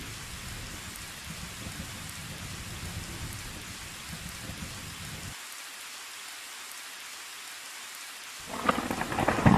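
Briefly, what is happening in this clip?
Steady rain during a thunderstorm.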